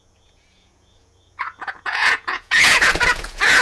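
A hen squawking loudly in a run of harsh cries, starting about one and a half seconds in, while cornstarch is tapped onto the bleeding wound on the back of her head where other hens pecked her.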